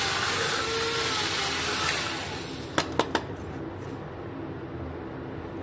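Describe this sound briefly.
Handheld electric coconut scraper's spinning stainless-steel dome cutter grating the meat out of a coconut half.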